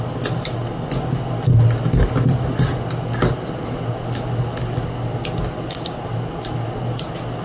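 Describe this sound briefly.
A sheet of origami paper being folded and creased by hand: crisp rustles and small crackles.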